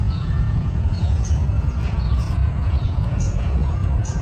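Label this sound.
monkey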